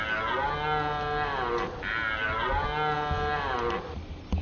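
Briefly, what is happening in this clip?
Red deer stag roaring in the rut.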